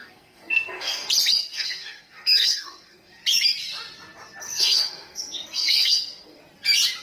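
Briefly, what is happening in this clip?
Lovebird chirping in a fast, busy string of high squeaky chirps and twitters.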